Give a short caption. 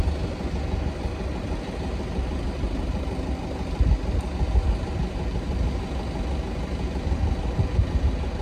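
A vehicle engine running steadily, with irregular low wind buffeting on the microphone.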